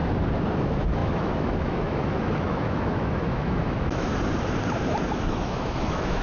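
Steady rush of surf breaking and washing up on the beach. About four seconds in the rush turns brighter and hissier.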